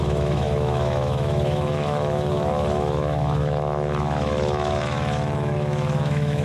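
Twin radial engines of a Beechcraft 18, a former AT-11 bombardier trainer, running steadily as the propeller plane rolls along the runway. The drone is loud and even, with a shifting, swirling pitch pattern as it moves past.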